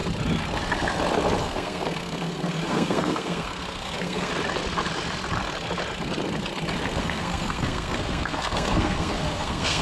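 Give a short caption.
Specialized Turbo Levo electric mountain bike descending a dirt forest trail: tyres rolling over earth and roots with a steady rumble, and the bike rattling and knocking over the bumps.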